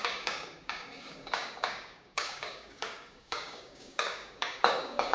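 Metal spoon stirring thick green chutney in a small ceramic bowl, clinking and scraping against the bowl in short, irregular taps about three a second, as lemon juice is mixed in.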